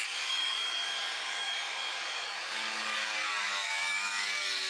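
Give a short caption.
Cordless Makita angle grinder with a thin cut-off disc, running the whole time and cutting notches into aluminum composite panel. It is loud throughout. A steady high whine alternates with five or so stretches where the pitch drops and wavers as the disc cuts into the panel.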